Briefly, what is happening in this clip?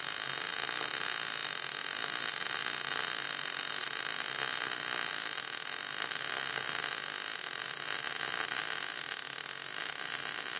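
MIG welding arc on a beveled steel butt joint, an ESAB Fabricator welder laying a continuous bead as the torch is woven in a triangle pattern.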